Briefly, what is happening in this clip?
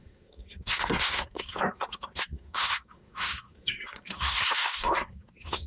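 Pages of a large hardcover book being handled and turned.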